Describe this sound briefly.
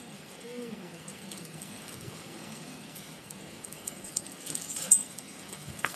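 Jack Russell puppy's claws clicking and scrabbling on a tiled floor as it pounces and paws at a bug.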